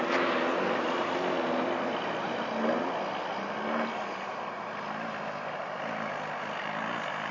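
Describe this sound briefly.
Off-road race car engine revving up and down.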